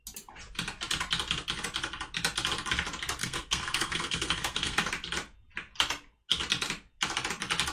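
Typing on a computer keyboard: a long fast run of key clicks, then after a short pause a few brief bursts of keystrokes as a username and password are entered.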